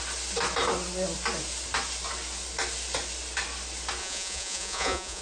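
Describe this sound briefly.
Chopped onions sizzling in avocado oil in a stainless steel pan, being sautéed until translucent, while a spoon stirs them with frequent scrapes and taps against the pan.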